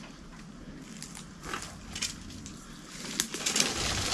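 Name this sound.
rustling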